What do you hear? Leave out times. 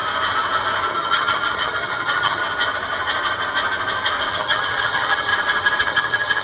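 ESU LokSound decoder in an N-scale Alco DL-109 model locomotive playing diesel engine sound through its tiny speaker. The engine chugs evenly, with a whine that slowly rises in pitch, and the sound gets louder.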